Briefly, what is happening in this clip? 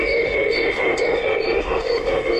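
Large-scale garden model freight train rolling across a wooden trestle: the steady running noise of wheels on rails.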